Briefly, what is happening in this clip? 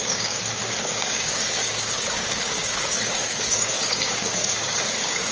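Outdoor ambience beside still water.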